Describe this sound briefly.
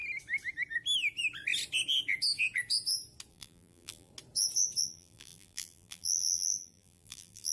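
Oriental magpie-robin (kacer) singing a string of varied phrases: fast repeated trills, clear whistled notes and a rasping call, separated by short pauses.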